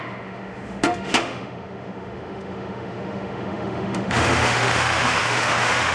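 Metal clinks and two light knocks as a pistol barrel goes into a stainless steel cleaning tank, over a low steady hum. About four seconds in, the tank's cleaning equipment switches on with a loud steady hiss and hum, which cuts off suddenly near the end.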